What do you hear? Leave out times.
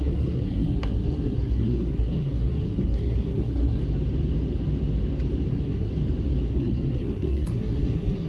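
Airbus A321neo cabin noise heard from a window seat: a steady low drone of jet engines and airflow during the descent toward landing.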